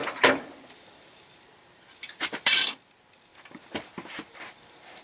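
Steel tongs and a small quenched mild-steel sample knocking and clinking against a galvanized bucket, then being handled. The clinks come in the first half-second and in a cluster around the middle, ending in a short, loud scraping rasp, with faint ticks of handling after.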